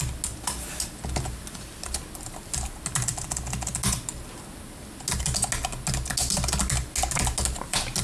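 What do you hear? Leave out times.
Computer keyboard typing.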